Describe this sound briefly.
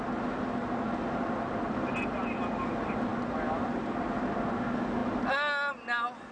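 Steady road and engine noise inside a moving car's cabin, with a low steady hum.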